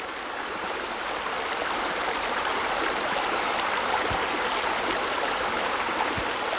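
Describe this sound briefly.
Running water.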